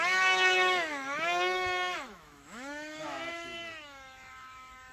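Twin brushless motors and propellers of an RC plane whining, the pitch dipping and rising again several times as the throttle is worked. About halfway through the sound drops to a quieter, steadier whine.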